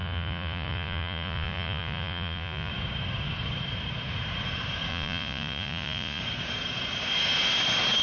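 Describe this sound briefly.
Ilyushin Il-76's four turbofan engines at take-off power during the take-off roll.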